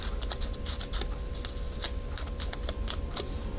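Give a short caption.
Craft paper being worked by hand.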